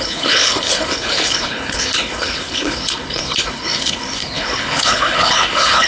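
Chickens in the background: a steady string of short, high peeps, about three a second, joined by clucking from about five seconds in. Scattered sharp clicks and smacks of eating by hand sit over it.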